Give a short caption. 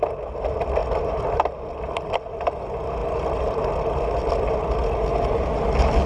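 Steady wind rumble on the microphone of a bicycle-mounted camera while riding, with road vibration coming through the mount as scattered rattling clicks.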